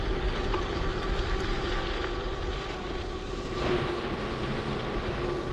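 Oraimo Monster 100 e-bike's 350-watt electric motor whining steadily at full throttle near its 20 mph top speed. Wind rush on the microphone and tyre noise on a dirt path run underneath.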